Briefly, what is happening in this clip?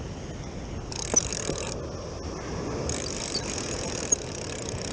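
Spinning reel being cranked by hand, its gears whirring in two short spells with a few sharp clicks, over steady surf and wind noise.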